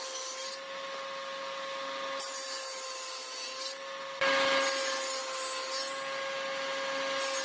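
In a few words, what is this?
power saw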